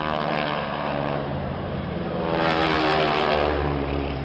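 Propeller-driven piston engines of two display biplanes flying past one after the other. Each engine drone falls in pitch as its plane goes by, and the second pass is the louder, peaking about three seconds in.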